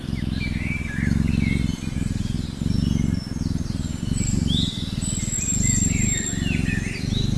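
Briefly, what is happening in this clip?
Kitten purring steadily, a low hum that swells and dips in an even rhythm with its breathing. Birds chirp and trill in the background.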